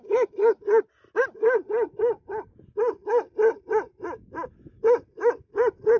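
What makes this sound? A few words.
dog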